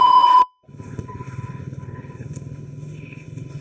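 A loud, steady 1 kHz test-tone beep from a TV colour-bar glitch transition, cutting off suddenly about half a second in. After it, a steady low pulsing engine rumble runs on, with a brief chicken call about two seconds in.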